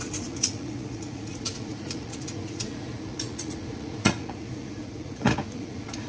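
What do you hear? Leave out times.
Metal utensils clinking and scraping against a stainless steel colander and plate as cooked penne is scooped out, in scattered light clicks with a few sharper knocks.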